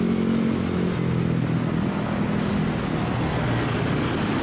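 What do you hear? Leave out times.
Jet engines of an Airbus A320-232, twin IAE V2500 turbofans, as the airliner comes in to land: a steady, loud jet noise.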